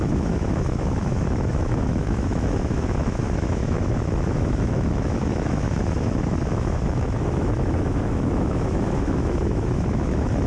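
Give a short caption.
Bass boat running wide open at over 90 mph: its Mercury 400R outboard at full throttle, under heavy wind noise on the microphone and the hull's rush over the water. A loud, steady noise with no change through the run.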